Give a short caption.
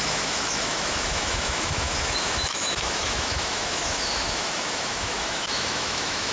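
Outdoor ambience: an even hiss with scattered low thumps of wind or handling on the microphone, and a few short high chirps.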